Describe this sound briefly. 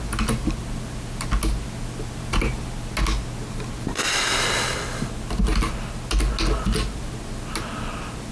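Typing on a computer keyboard: runs of keystrokes with pauses between them.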